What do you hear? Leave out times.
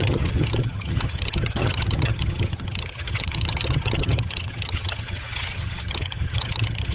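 Mountain bike rattling and clattering over rough ground, with many short knocks from the bike and tyres, over a heavy steady rumble of wind buffeting the camera microphone.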